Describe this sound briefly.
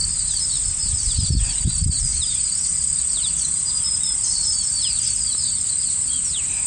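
Rural outdoor ambience: small birds chirping throughout over a steady high-pitched hiss.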